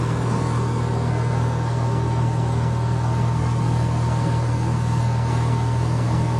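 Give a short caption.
Cabin noise of a Cessna 182RG in cruise flight: the steady drone of its Lycoming O-540 six-cylinder engine and propeller, with a thin steady high tone running through it.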